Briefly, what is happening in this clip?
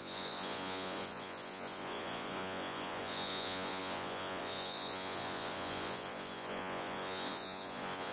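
Insects, crickets, trilling.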